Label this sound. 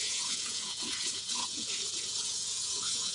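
water hose spray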